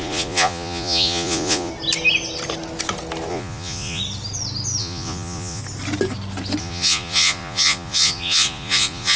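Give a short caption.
Knife carving a wooden spoon.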